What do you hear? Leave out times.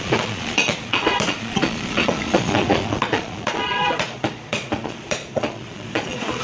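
Butcher's cleaver chopping beef on a wooden log chopping block.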